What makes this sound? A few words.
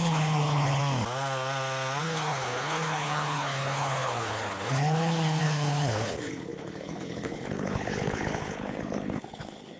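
chainsaw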